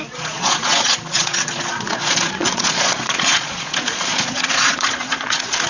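Brown kraft-paper wrapping being torn and pulled off a cardboard shipping box: a quick run of rough paper rips and rustles.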